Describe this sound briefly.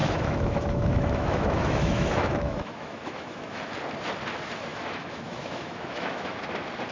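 Wind buffeting the microphone, with a steady droning tone of a few pitches under it.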